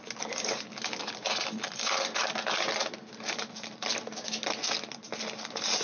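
Packaged clear-sticker sheets crinkling and rustling as they are handled and turned over, in quick irregular rustles.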